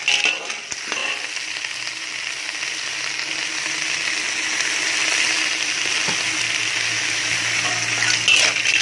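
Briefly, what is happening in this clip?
Lala clams sizzling as they are stir-fried in a steel wok.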